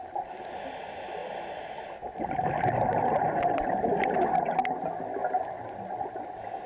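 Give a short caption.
Scuba diver breathing through a regulator underwater.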